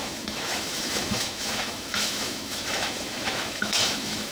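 Food preparation at a kitchen counter: scattered light taps, knocks and rustles of hands and utensils working dough and filling, with one sharper click about four seconds in.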